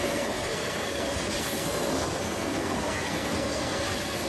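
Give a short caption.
Freight cars of a long mixed train (covered hoppers, tank cars, boxcars) rolling past close by, steel wheels rumbling and clicking over the rails, with a faint steady wheel squeal on top. The sound stays even throughout.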